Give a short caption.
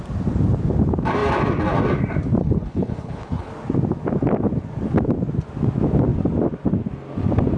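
Harvard 4 trainer's Pratt & Whitney R-1340 nine-cylinder radial engine running at low power as the aircraft comes in to land, touches down and rolls out, with heavy wind buffeting on the microphone.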